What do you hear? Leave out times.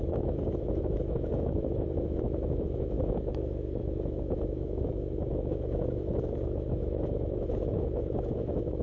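Honda NC700 motorcycle's parallel-twin engine running at low revs, its pitch shifting a few times, with tyres crunching over gravel and loose stones clattering.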